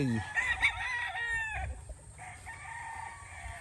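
Gamefowl rooster crowing, one long crow from about half a second in to about two seconds, with fainter rooster calls after.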